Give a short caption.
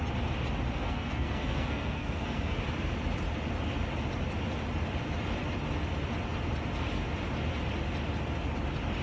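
Steady low rumble of engine and tyre noise heard from inside a vehicle's cab while it drives at highway speed.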